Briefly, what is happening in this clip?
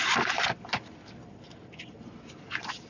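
Paper rustling and crinkling as the pages, tags and cards of a handmade paper junk journal are handled and turned, in short irregular bursts.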